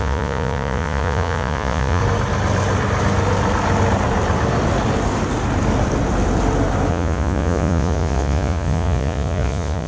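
Vintage Leyland diesel double-decker bus driving slowly past, its engine running steadily. It grows louder as it comes close, about three seconds in, and fades as it pulls away.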